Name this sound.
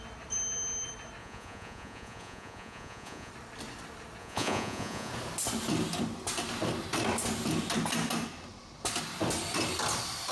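folding machine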